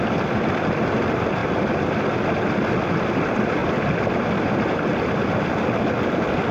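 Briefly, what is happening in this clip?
Shallow stream flowing over a stony bed, its water rushing steadily, heard close to the water surface.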